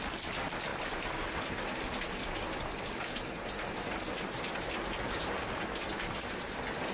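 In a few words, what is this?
rain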